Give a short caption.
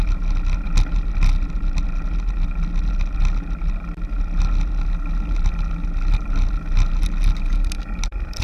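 Steady wind rumble and road noise on a camera carried on a moving road bike, with scattered clicks and knocks from bumps in the road.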